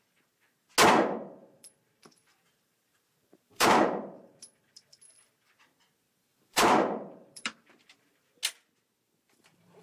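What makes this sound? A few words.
pistol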